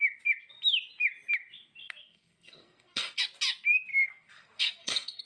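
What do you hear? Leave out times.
Female greater green leafbird (cucak ijo) singing: a long, busy run of quick chirps and warbled notes.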